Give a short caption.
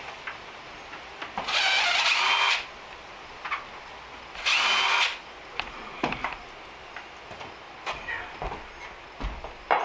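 Handheld cordless power tool run in two short bursts.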